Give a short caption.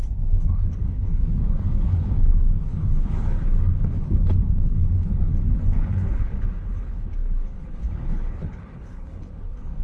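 Car's turn-signal indicator ticking steadily inside the cabin over a low engine rumble while the car waits to turn.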